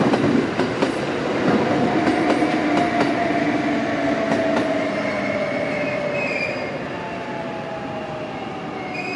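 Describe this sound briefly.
Kintetsu electric commuter train running past on the elevated track, its wheels rumbling with rapid clacks over the rail joints. In the latter part a falling whine as a train slows for the station, with high-pitched wheel squeals.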